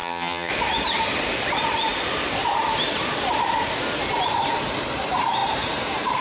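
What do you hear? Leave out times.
Jungle birds calling.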